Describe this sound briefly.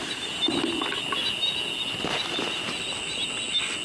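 Night insects, crickets, trilling steadily in a continuous high chorus.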